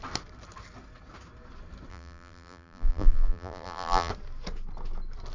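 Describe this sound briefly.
Plastic shrink-wrap being torn and crinkled off a trading-card box.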